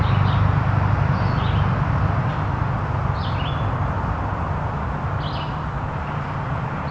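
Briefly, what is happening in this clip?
Small birds chirping in the woods.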